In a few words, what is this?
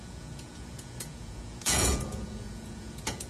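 hammer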